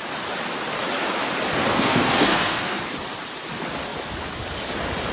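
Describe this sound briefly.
Small waves washing on a sandy beach, with wind on the microphone.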